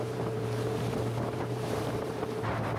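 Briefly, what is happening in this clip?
A RIB's outboard motor running under way: a steady drone whose pitch shifts a few times as the throttle changes.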